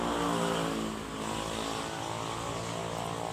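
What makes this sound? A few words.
vehicle engine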